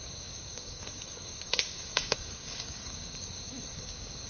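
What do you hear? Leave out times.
Steady high chorus of crickets, with scattered sharp pops and crackles from the wood fire burning under the pan.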